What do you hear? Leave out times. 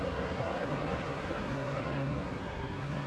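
Steady low hum of car engines and road noise in traffic.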